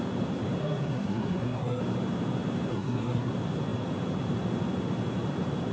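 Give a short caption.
Steady hiss and hum with a constant high-pitched whine running through it, unchanging throughout.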